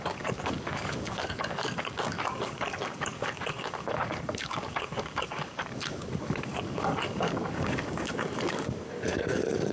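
Close-miked eating sounds of spicy instant ramen: chewing and slurping noodles, with many small wet clicks and light scrapes of the utensil in the bowl. Near the end comes a louder stretch of sipping broth straight from the bowl.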